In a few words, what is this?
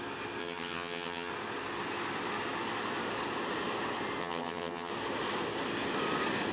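ocean waves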